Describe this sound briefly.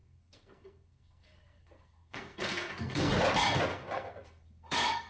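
Plastic Tupperware-style containers knocked off a shelf by a cat.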